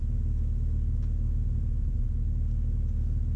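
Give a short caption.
Jeep Wrangler TJ's 4.0 inline-six engine idling steadily, a low even hum.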